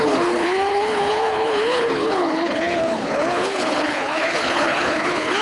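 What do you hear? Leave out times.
Several kart cross buggies' motorcycle engines racing on a dirt track, their pitch rising and falling with the revs through the bends.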